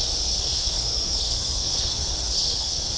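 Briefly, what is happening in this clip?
Steady high-pitched drone of an insect chorus, with a low rumble underneath.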